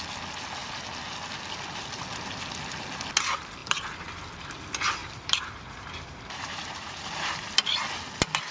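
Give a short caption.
Coconut curry cauliflower sizzling in a pan, a steady faint hiss, while a metal spoon stirs it, with several sharp clinks and scrapes of the spoon against the pan.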